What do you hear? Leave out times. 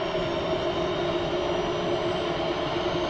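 Model jet turbine engine running steadily: a loud rushing noise with a layered whine whose pitch drifts slowly upward.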